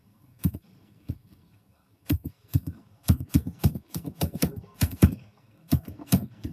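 Typing on a computer keyboard: two lone keystrokes at first, then a quick, uneven run of keystrokes from about two seconds in.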